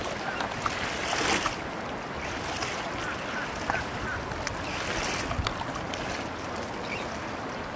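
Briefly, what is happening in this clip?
Small waves lapping and splashing in a steady wash of water and wind, with wind noise on the microphone.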